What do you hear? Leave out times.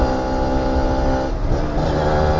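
Motorcycle engine accelerating under the rider.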